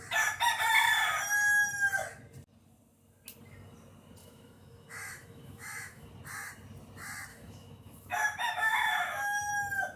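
A rooster crowing twice, about eight seconds apart, each crow ending in a long held note that drops off at the end.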